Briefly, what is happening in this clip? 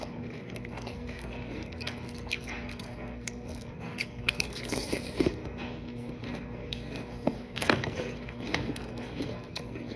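Close-up chewing of crunchy Cap'n Crunch cereal, many short crisp crunches and crackles one after another, over a faint steady hum.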